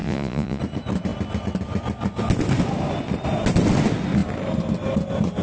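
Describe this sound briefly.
Firecrackers going off in a rapid, irregular string of sharp bangs over loud crowd noise.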